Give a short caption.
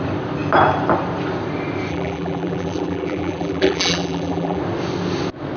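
Wooden spatula stirring lemon pieces in liquid in a nonstick pan.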